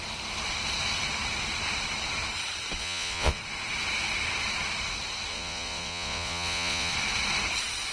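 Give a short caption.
Wind rushing over a helmet-mounted camera's microphone during flight under an open parachute canopy, a steady hiss and rumble with faint whistling.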